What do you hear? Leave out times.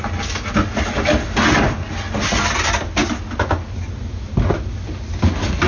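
Cardboard shipping box being opened and handled: flaps and panels scraping and rubbing, with knocks against the desk.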